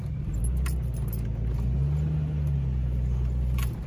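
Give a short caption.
Jeep Cherokee XJ crawling over rock, heard from inside the cabin: a steady low rumble from the engine, its revs rising and falling over and over, with frequent light rattles and jingles from loose things in the cab as it jolts.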